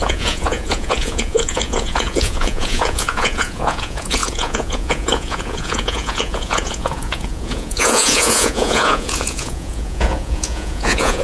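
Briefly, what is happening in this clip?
Close-miked biting and chewing of thick-crust cheese pizza: the crust crunches and crackles in quick, irregular clicks.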